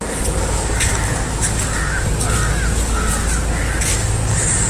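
Crows cawing repeatedly, a run of short caws about two a second starting about a second in, over a steady background hum.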